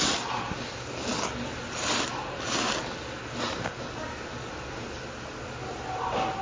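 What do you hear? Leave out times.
A man slurping jjamppong noodles from a bowl.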